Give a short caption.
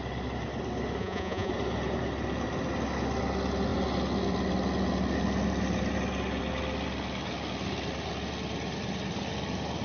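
Diesel locomotive hauling a passenger train.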